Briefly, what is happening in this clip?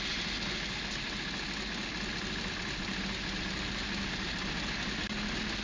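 City bus engine running while the bus stands at the stop.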